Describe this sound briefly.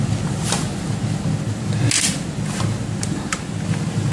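Scattered light clicks and knocks of plastic parts and cables being handled inside an opened printer.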